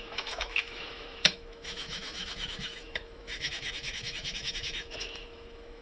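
A small brass printing plate is scrubbed back and forth by hand on sandpaper laid over a stone slab, in two runs of quick, even strokes, with a single knock before the first. The face is being sanded down so that the thin webs of the engraved crosses come in thicker.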